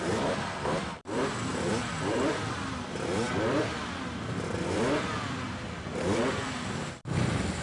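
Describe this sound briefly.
Two-stroke racing motorcycles, an Aprilia and Yamaha TZs, revved one after another on roller starters, the throttle blipped in quick rising and falling revs. The sound changes abruptly several times as one bike gives way to the next.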